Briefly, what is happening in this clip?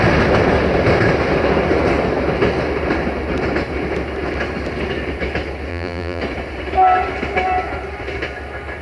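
Romanian class 65 diesel-electric locomotive sounding its multi-tone horn chord as the train passes.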